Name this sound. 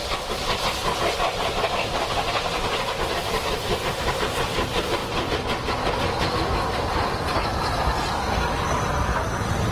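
steam train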